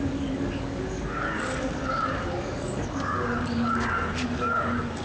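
A crow cawing five times in about three and a half seconds, starting about a second in.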